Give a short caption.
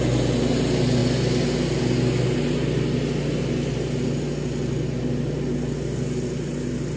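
Riding lawn mower engine running steadily, growing gradually fainter as the mower drives away across the lawn.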